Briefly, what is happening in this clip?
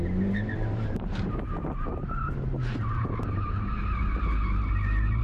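Hyundai Elantra N's turbocharged four-cylinder engine accelerating and revving through the gears, heard from inside the cabin.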